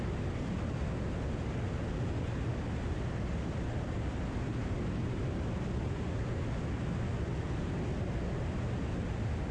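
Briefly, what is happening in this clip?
Cirrus SR22 in cruise flight: a steady rush of wind on the microphone over the drone of its six-cylinder engine and propeller.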